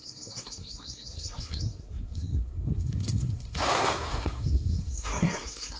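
A cast net hits the pond water with a splash about three and a half seconds in, followed by a second, smaller splash. A bird gives a rapid high chirping trill near the start and again about five seconds in.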